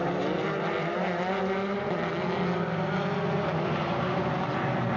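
Several racing car engines running hard through a corner, their engine notes overlapping and rising and falling slightly in pitch.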